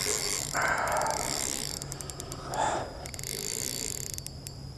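Spinning reel's drag clicking in short runs as a big common carp pulls line off the spool. Two brief rushes of noise come about a second in and near the three-second mark.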